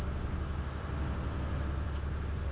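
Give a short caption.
A boat's engine running steadily, giving a deep, even drone.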